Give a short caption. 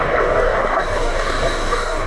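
A scuba diver breathing through a regulator underwater.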